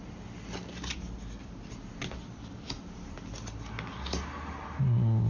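Playing cards being drawn and laid onto a cloth-covered table: light clicks and slides of card stock scattered through. About four and a half seconds in, a man gives a short low hummed "hmm".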